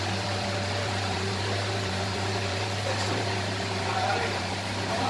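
Steady low electrical hum with a few fainter higher tones over a soft, even hiss, unchanging and without any sudden sounds.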